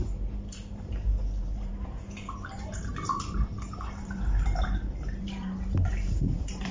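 Water poured from a plastic pitcher into a small drinking glass, splashing unevenly for a few seconds, followed by a single sharp knock about five and a half seconds in.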